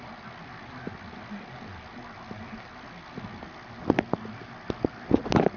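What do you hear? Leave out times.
High-voltage fractal (Lichtenberg) wood burning: a steady low electrical hum with sizzling from the burning wood.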